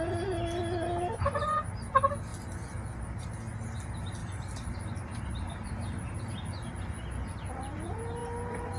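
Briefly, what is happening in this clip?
Backyard chickens clucking in a run of short calls.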